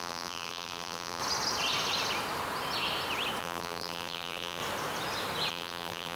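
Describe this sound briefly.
Outdoor background.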